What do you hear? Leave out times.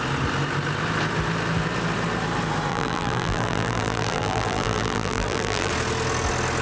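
Off-road 4x4's engine running steadily at low revs as it crawls over a rocky trail, with a few sharp clicks over it.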